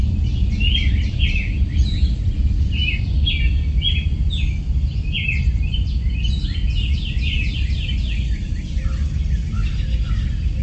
Soundscapes > Nature
Birds in the Morning-Nature Sounds
This soundscape captures a 5 minute field recording of Midwestern American birds in the Springtime morning.
Peaceful, Birds, Field-recording, Birdsong, MidwesternBirds, MorningBirds, Nature, Morning